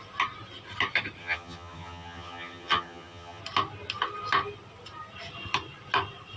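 Kitchen knife cutting set milk jelly in a glass dish. The blade clicks against the glass bottom in about a dozen irregular ticks, some with a short glassy ring.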